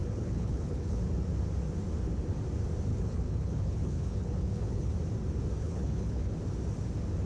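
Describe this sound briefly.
Steady, loud rushing air noise of a paint spray booth's ventilation fans running.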